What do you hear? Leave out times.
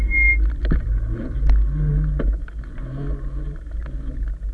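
Riding noise of a 1000-watt e-bike: steady wind rumble on the microphone and road noise, with scattered knocks and rattles from bumps.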